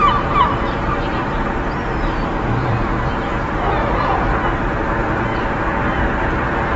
Soundscapes > Nature
Street. Morning. Birds. Cars. Ambient
Morning, Birds, Street, Cars, Ambient